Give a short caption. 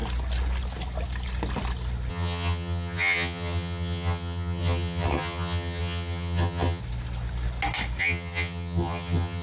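Dishes being washed by hand: cups, plates and cutlery clinking against each other, with water splashing and pouring over them and pieces set into a plastic dish rack.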